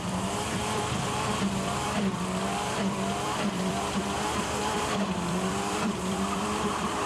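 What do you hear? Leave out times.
Rear-wheel-drive Volvo estate doing a rolling burnout: the engine is held high in the revs while the spinning rear tyres squeal and hiss. The pitch keeps wavering up and down.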